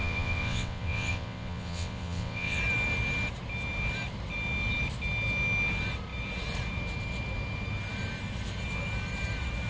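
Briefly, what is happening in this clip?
Electric drive of a 1/24-scale HBX Devastator RC rock crawler whining at one steady high pitch, switching on and off in short and longer bursts as the throttle is worked to climb boulders. There are occasional light clicks of the truck on rock.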